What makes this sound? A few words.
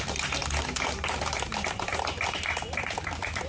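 clapping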